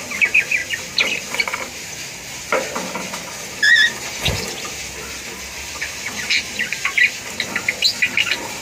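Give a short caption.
Budgerigars chirping and chattering in short, scattered bursts of high calls, with brief quiet gaps between them.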